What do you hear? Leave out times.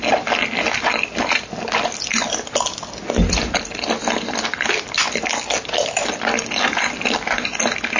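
Close-miked wet mouth sounds of eating spicy tteokbokki: sticky chewing of chewy rice cakes, slurping of sauce-coated glass noodles, and many small smacks and clicks throughout.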